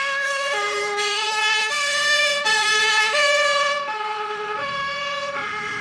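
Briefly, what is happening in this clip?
Two-tone German fire-engine sirens (Martinshorn) from more than one vehicle, sounding out of step with each other.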